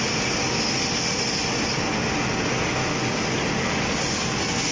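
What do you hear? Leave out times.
Woodworking production-line machinery running steadily.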